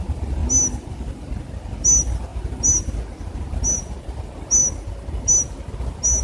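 A small bird repeating a short, high, faint chirp about once a second, over a low background rumble.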